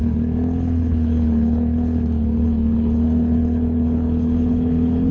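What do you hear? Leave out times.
Can-Am XMR 650 ATV engine running at a steady throttle while riding a dirt trail.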